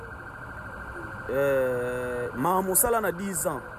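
A man's voice speaking, with one drawn-out, held vowel about one and a half seconds in, before more quick speech.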